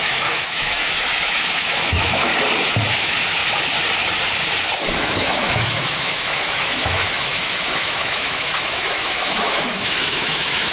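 Steady rushing of a small waterfall pouring into a rock pool, with a few sudden splashes from a person wading and swimming in the water, the loudest about half a second in and again just after four and a half seconds in.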